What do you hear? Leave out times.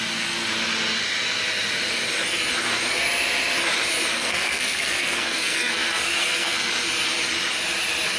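A stick vacuum runs steadily with a constant motor whine and suction hiss as its powered brush head is pushed over carpet and rugs.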